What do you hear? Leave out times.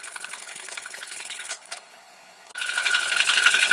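A coping saw cutting through a maple blank.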